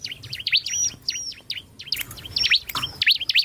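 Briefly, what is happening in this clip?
Bar-winged prinia (ciblek) singing vigorously.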